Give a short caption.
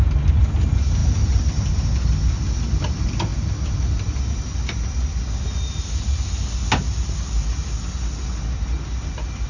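Steam locomotive 25-026 heard from inside its cab while shunting.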